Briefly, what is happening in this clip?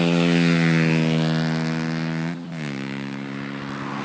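KTM 125 Duke's single-cylinder four-stroke engine, breathing through an aftermarket WRX exhaust and K&N air filter, running loud as the bike rides past.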